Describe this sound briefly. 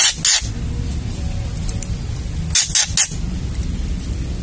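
Female white-rumped shama giving its harsh rattling 'ketrekan' call.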